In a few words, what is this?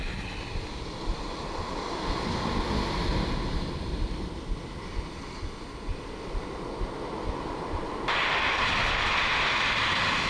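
ocean surf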